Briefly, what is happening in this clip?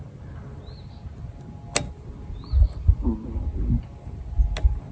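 Sharp clicks and soft knocks from hands working a chainsaw chain and file guide on a truck tailgate.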